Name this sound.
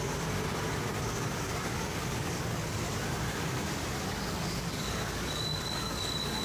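ambience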